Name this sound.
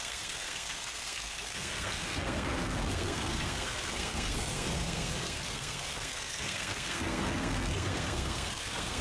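rain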